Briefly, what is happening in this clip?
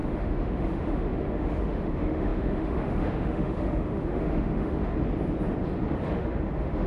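New York City subway train running on the rails.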